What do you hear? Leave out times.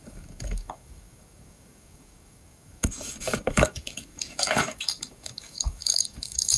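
Close-up handling noises.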